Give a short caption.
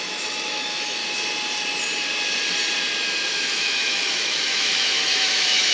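Zipline trolley running along the steel cable.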